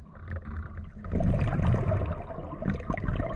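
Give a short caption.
Scuba diver breathing through a regulator underwater.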